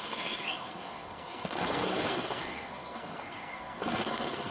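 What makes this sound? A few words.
starling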